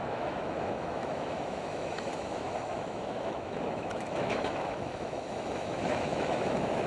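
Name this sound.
wind noise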